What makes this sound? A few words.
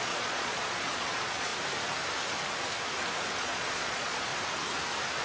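rain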